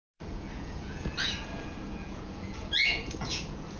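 Short rising bird chirps from caged birds: one about one and a half seconds in, then a louder cluster of three or four around three seconds, over a low steady background rumble.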